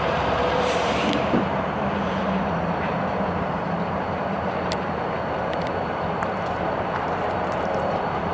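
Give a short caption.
Union Pacific diesel locomotive running as it rolls slowly closer.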